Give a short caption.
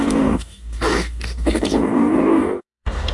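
Young kitten growling in long stretches while sucking milk from a bottle, three growls with short breaks between them, guarding its milk.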